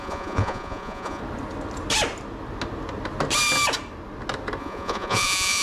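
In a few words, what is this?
power tool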